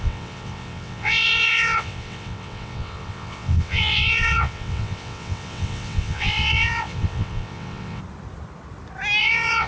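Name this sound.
cat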